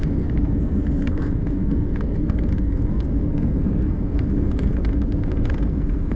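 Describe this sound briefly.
Cabin noise of an Airbus A320neo on its takeoff roll: the engines at takeoff thrust and the wheels rolling on the runway make a loud, steady roar with a constant hum through it. Scattered light clicks and rattles sound over it.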